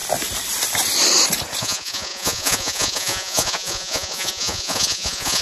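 Footsteps walking along a dry, leaf-littered dirt trail, with irregular soft crunching and rustling. About a second in there is one brief, louder rush of noise.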